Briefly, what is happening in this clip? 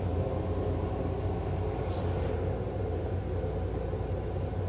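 Steady running rumble of a moving Metro-North M8 electric railcar, heard from inside its small restroom.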